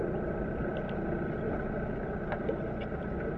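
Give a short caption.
Steady muffled underwater noise in a swimming pool, picked up by a submerged camera.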